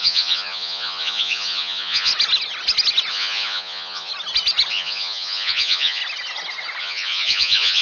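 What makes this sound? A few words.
whistling duck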